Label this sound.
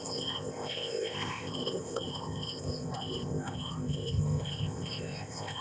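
cricket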